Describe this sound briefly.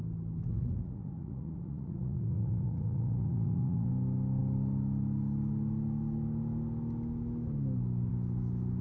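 Car engine heard from inside the cabin while driving a wet circuit. It holds a steady drone.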